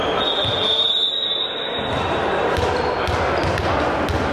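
A long, steady referee's whistle blast in the first two seconds. It is followed by a ball bouncing sharply on the hardwood gym floor about every half second, over echoing hall chatter.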